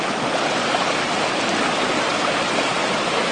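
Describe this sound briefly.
Steady rush of fast river current running over a rocky riffle.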